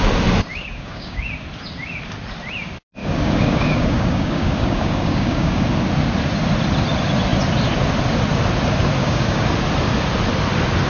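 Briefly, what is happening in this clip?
Rushing water of a waterfall, a steady roar heard across several short clips that cut in and out.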